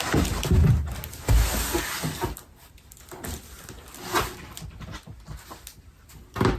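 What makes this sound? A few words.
packaging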